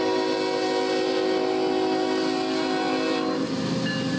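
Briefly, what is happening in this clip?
Union Pacific GE diesel locomotive's multi-chime air horn blowing long blasts for a grade crossing.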